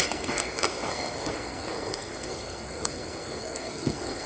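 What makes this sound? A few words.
insects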